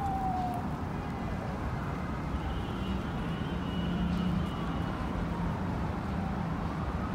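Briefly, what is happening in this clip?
Distant emergency-vehicle siren wailing.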